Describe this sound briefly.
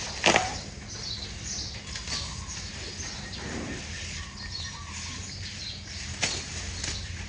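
Asian elephant feeding on cut grass: scattered rustles and short sharp knocks as it handles the fodder.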